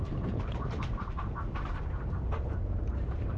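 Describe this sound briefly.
Steady low rumble of wind and boat noise on a fishing boat's deck, with many scattered sharp clicks and taps from handling fishing tackle as a bait is hooked and cast with a conventional reel.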